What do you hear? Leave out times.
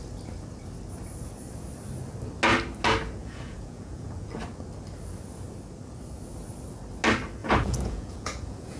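Scattered clinks and knocks of small ceramic cups holding water, and a plastic pocket pH/TDS meter, being handled and set down on a tray. About a dozen short separate sounds.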